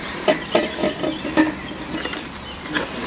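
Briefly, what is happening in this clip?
Scattered knocks and clicks of fishing tackle being handled while a fish is landed.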